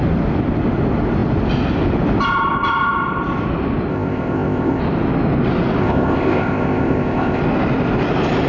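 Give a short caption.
Subway train rumbling steadily as it runs through the tunnel into the station.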